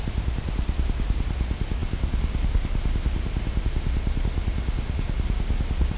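Steady low rumble with a faint hiss of background room noise; no distinct event.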